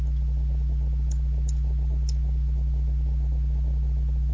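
Steady electrical mains hum on the recording, with three light clicks between about one and two and a half seconds in.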